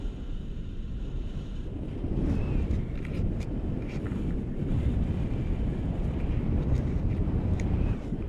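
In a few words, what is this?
wind noise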